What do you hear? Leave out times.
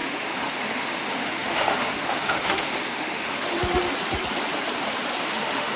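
Stream water running steadily, with a few short, sharp knocks now and then over it.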